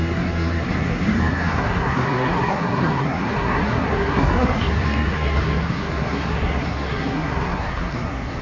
Fuli Township, Hualien County - beside the tracks
beside the tracks, Traffic Sound, Train traveling through, Very hot weather
Zoom H2n MS+ XY